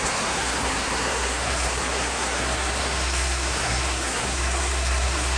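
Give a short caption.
Steady rain falling on a garden lawn and wet wooden decking, an even hiss of drops.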